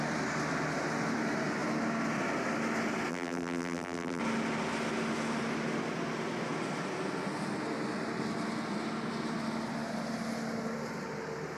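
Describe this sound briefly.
Truck-mounted leaf vacuum running.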